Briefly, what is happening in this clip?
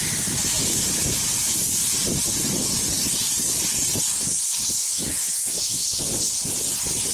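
Steam locomotive No. 9, a 1923 Montreal Locomotive Works 0-6-0 switcher, venting steam low at the front of the engine: a loud, steady hiss that starts suddenly and holds without a break, with an uneven low rumble underneath.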